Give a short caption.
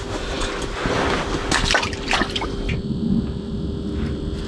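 Water in an ice-fishing hole sloshing and splashing as a panfish is let go back into it.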